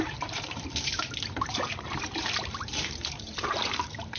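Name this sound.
water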